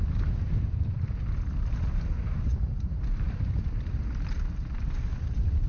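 Wind buffeting a helmet-mounted camera's microphone on a fast mountain-bike descent, a steady low rumble, with the tyres crunching over dirt and loose gravel and the bike rattling in scattered clicks.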